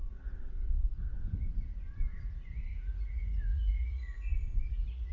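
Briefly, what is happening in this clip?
Songbirds chirping and singing in the trees beside the tracks.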